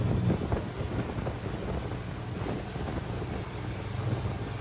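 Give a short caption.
Evinrude 200 HO outboard motor running steadily at speed while towing a rider, a low drone under wind buffeting the microphone and the rush of water from the wake.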